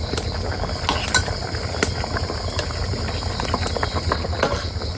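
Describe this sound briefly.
Crickets and other night insects trilling steadily over a low hum.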